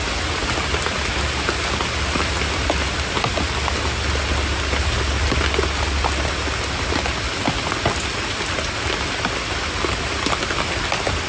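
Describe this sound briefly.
Steady rain falling on a creek.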